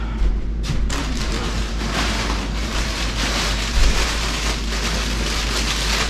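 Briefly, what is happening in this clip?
Clear plastic packaging crinkling and rustling continuously as a handbag is pulled out of it and unwrapped.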